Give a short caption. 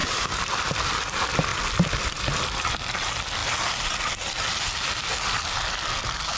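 Rat meat stir-frying in a hot pan, sizzling steadily.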